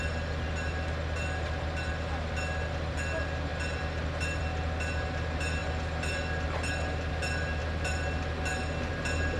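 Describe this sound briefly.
EMD GP7 diesel locomotive running and drawing closer, its engine hum steady and getting louder.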